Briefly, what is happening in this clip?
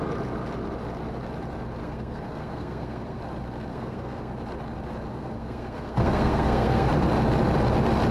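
Roland Aircraft Z602 ultralight's engine and propeller droning steadily in cruise, heard in the cockpit.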